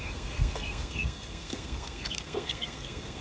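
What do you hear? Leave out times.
Ducklings peeping: many short, high chirps scattered throughout.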